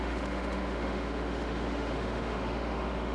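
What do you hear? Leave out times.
Woodland Mills WG24 PTO stump grinder at work, its 24-inch cutter flywheel driven at 540 rpm from the tractor's PTO, chewing into a stump and throwing chips and dust. The tractor engine runs steadily under load beneath the grinding.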